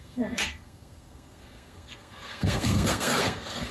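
Workshop handling noises: a single sharp click about half a second in, then quiet, then a few soft knocks and rustles in the last second and a half.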